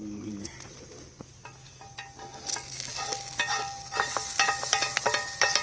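A wooden spoon scraping bacon and onions out of a skillet into a cast-iron Dutch oven: a run of irregular scrapes and clinks, some ringing briefly off the metal. It starts about two seconds in and grows busier and louder from about three seconds on.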